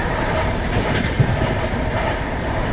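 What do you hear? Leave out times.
A moving passenger train heard close up from an open coach doorway: a steady rumble and rush of wheels and wind, with the wheels clicking repeatedly over rail joints.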